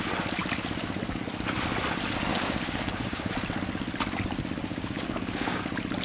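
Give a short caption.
River water lapping and splashing against a mud-and-grass bank, with a steady low drone running underneath.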